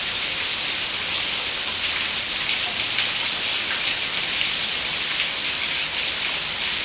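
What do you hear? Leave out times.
Heavy rain falling steadily: an even hiss with a fine patter of individual drops.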